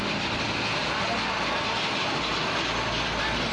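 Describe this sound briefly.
Road traffic: trucks passing close by one after another, engines and tyres making a loud, continuous noise that swells as each one goes past.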